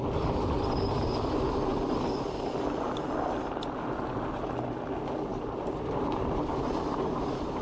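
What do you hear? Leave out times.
Fat bike rolling along a trail.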